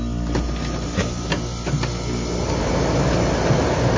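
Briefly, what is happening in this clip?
Portable dehumidifier switched on after about two days unused: two short high beeps from its control panel.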